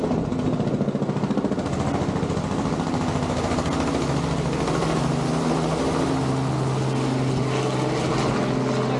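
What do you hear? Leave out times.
A motor vehicle's engine running steadily under dense noise.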